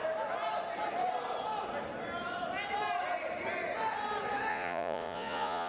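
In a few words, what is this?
crowd shouting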